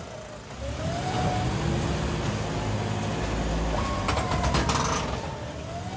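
John Deere 5405 tractor's diesel engine working under load as it pulls a stuck, loaded trolley free, revving up and falling back several times. A short rattle of rapid clicks comes about two-thirds of the way through.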